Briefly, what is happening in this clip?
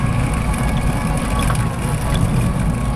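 Steady low engine rumble of a slow-moving vehicle, with a faint thin whine above it.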